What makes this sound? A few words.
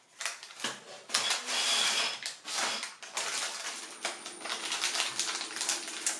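plastic packaging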